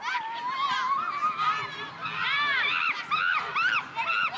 Soundscapes > Urban
A public sports field at lunchtime adjacent a school on an overcast and rainy spring day.
playground, screaming, yelling, children, kids, playing, shouting, ambience, oval